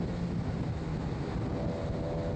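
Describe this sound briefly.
Stock Mazda MX-5 Miata's four-cylinder engine at race pace, heard from inside the open cabin. The engine note climbs slowly and breaks off several times, over a steady rush of wind and road noise.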